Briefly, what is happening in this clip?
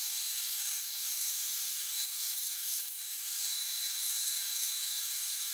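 A few light metal clinks and knocks.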